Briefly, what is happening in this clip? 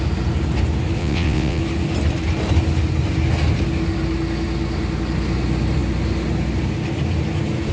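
Engine and road noise heard from inside the cabin of a moving vehicle.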